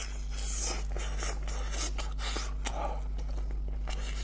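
Close-miked mouth sounds of biting into and chewing sticky braised pork knuckle: wet smacking and tearing of the gelatinous skin, with many short clicks scattered through the sound, over a steady low hum.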